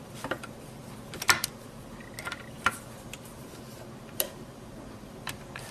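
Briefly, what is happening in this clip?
Small Phillips screwdriver and screws being worked into the metal heatsink assembly of a Radeon HD 4870 video card: scattered, irregular clicks and light taps of tool on screw and metal.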